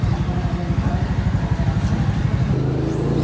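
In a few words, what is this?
dog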